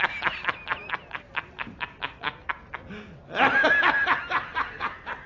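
A man laughing hard: a held high note breaking into a rapid string of short 'ha's, a brief pause, then a second round of laughter about three and a half seconds in.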